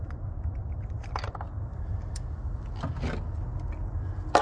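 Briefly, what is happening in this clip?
Light metallic clicks and clinks from a spark-plug socket and extension turned by hand, threading a new spark plug into the engine.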